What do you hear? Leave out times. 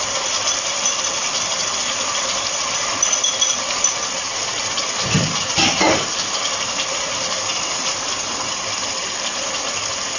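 Chicken curry sizzling steadily in a pot, with scattered clinks of a fork and spoon against a small bowl of yogurt and the pot.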